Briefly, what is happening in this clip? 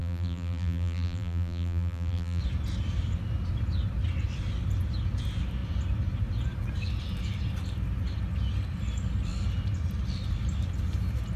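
A mix of wild birds calling, many short chirps scattered throughout, over a steady low rumble.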